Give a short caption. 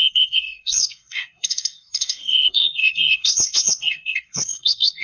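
Male hill blue flycatcher (sulingan gunung) singing loud and without a break: a fast run of high, sweet whistled phrases full of notes that slide up and down, with only short pauses between them.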